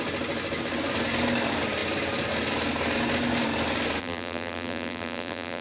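Industrial sewing machine running steadily at speed, stitching a continuous seam through two layers of cap-brim fabric.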